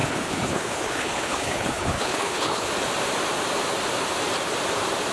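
Steady rushing of river water pouring over a low weir. Wind rumbles on the microphone until a little under halfway through.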